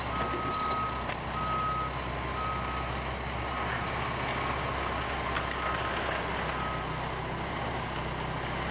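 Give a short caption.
Front-loader garbage truck's diesel engine running steadily.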